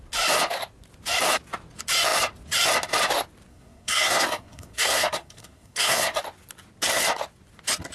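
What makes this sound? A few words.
impact driver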